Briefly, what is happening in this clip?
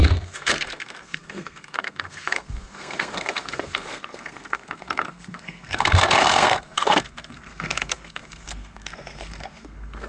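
Small plastic toy pieces clicking and clattering on a wooden table as they are handled, picked up and set down, with a few heavier knocks of plastic toys on the boards.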